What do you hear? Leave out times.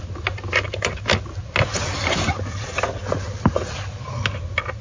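Plastic clicks and knocks as the bonnet release handle and cable are pushed into the car's footwell trim panel.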